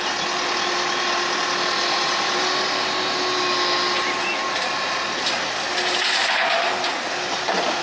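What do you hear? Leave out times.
Wheeled excavator's diesel engine and hydraulics running with a steady drone and a faint whine. Loud bangs as the bucket unloads mud into a steel tipper truck body.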